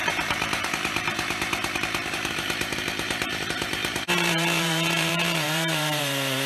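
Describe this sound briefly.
Stihl MS 880 chainsaw's big two-stroke engine running at full throttle on a chainsaw mill, its ripping chain cutting lengthwise through an oak log.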